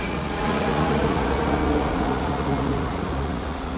環南路二段1號, Pingzhen Dist., Taoyuan City - Next to the rails
Next to the rails, Cicada cry, Traffic sound, The train runs through
Zoom H2n MS+XY
Taoyuan City, Taiwan, 28 July, 08:34